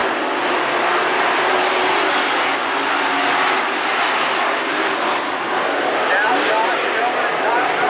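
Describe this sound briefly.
A pack of dirt modified race cars running at racing speed, their V8 engines blending into one loud, steady sound. Individual engine notes rise and fall as cars go by.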